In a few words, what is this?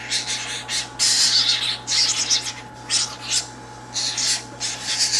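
toucan chick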